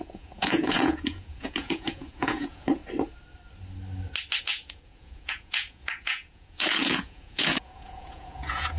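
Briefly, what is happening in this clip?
Clicks, taps and rattles of hard toy play-food pieces and a wooden toy knife being handled against a wooden cutting board, in scattered single taps and quick clusters.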